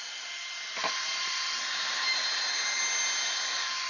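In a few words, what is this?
router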